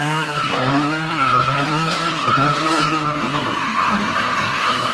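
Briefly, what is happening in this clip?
Car drifting: tyres squealing steadily while the engine revs up and down.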